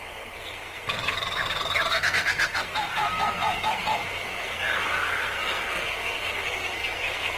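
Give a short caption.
Tropical rainforest ambience: several birds calling, with swooping whistled notes and short runs of quick pulsed notes, over a steady high-pitched chirring.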